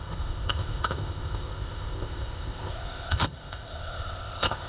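Plastic trim clicks as the rearview mirror's thin plastic cover is unclipped from the windshield sensor housing, with one loud snap about three and a half seconds in. A steady low hum runs underneath.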